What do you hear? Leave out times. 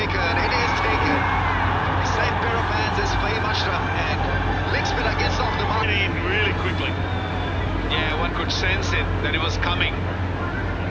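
Cricket stadium crowd noise, a steady din of many voices with scattered shouts and indistinct talk, over a constant low hum.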